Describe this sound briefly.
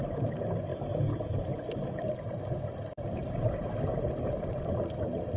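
Underwater ambience heard through a camera's waterproof housing: a steady, muffled rush of water with faint, scattered clicks.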